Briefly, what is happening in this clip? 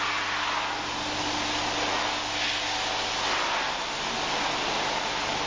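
Hammer striking sheet metal in a body shop, over a steady machine hum.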